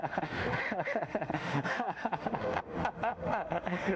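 People's voices laughing and snickering, mixed with talk, over steady street noise.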